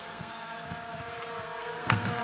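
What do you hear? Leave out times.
Camera drone's motors and propellers buzzing as it hovers.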